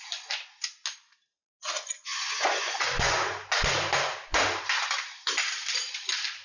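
Rapid, irregular sharp metallic clacks and taps with short ringing as metal motorcycle brake-shoe parts are struck and knocked against a steel workbench and jig, a few hits landing with a heavier thump; the sound drops out completely for about a second near the start.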